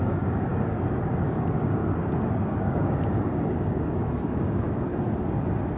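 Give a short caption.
Boeing 737 jet engines running at taxi power: a steady, even rumble that neither rises nor falls.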